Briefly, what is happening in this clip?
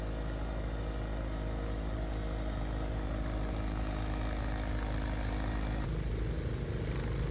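Garden tractor engine running steadily.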